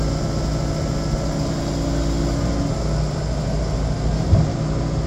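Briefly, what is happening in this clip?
Case TV380 compact track loader's four-cylinder turbo diesel running, its note shifting as the hydraulics raise, tilt and lower the bucket.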